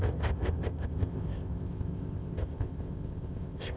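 Loud steady low rumble of a vehicle on the move, heard inside the cabin, with a man's brief laughter in the first second.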